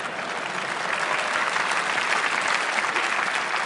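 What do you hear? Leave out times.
Audience in a large hall applauding.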